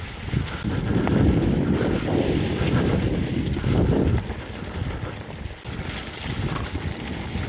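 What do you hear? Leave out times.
Mountain bike rolling fast down a snow-covered dirt trail: wind buffeting the microphone and tyre rumble that swells and dips, with a few short knocks as the bike hits bumps.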